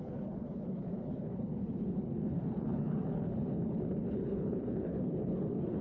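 Engines of a low-flying formation of Grumman warplanes, piston-engined fighters with an F-14 Tomcat jet, passing overhead. A deep, even rumble that swells louder about two and a half seconds in.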